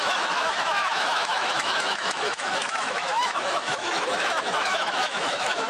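Many voices chattering and laughing at once, a steady dense babble with no single voice standing out.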